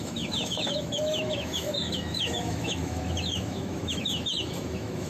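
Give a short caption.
Caged chickens at a poultry market: soft, occasional clucks under a steady scatter of short, high chirps.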